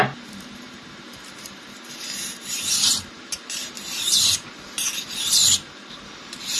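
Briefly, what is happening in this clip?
Steel knife blade sharpened on a whetstone.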